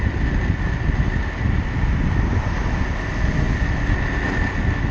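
110 mm urethane inline-skate wheels on NN Sumo frames rolling fast over rough asphalt: a continuous coarse rumble with a steady thin high whine running through it.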